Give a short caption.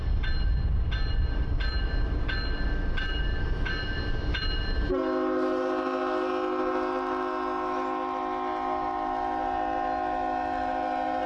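A bell dings steadily.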